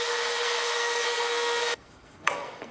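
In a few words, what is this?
power drill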